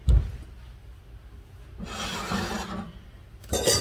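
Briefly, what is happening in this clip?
Kitchen handling sounds: a glass measuring cup and a dish towel being set down on a stone counter.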